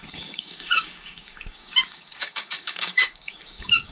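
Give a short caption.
Capuchin monkeys giving short chirping calls that rise and fall, about half a dozen spread through the stretch, while they eat.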